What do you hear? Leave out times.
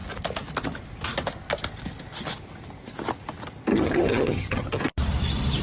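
Goats' hooves clicking and knocking on wooden stumps as the goats jump between them.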